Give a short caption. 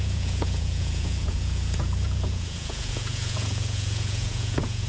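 A vehicle engine running steadily while it tows a chained pine log across leaf-covered ground, with a scraping hiss and scattered clicks and snaps from the chain and the dragging log.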